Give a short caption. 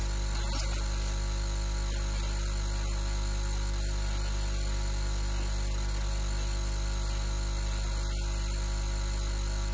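Steady electrical mains hum and buzz with many even overtones, unchanging throughout, strongest in the low bass.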